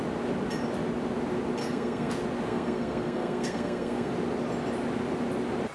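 Steady machine hum of pizza shop equipment, with a few light clinks. About five and a half seconds in it cuts off to a quieter outdoor hush.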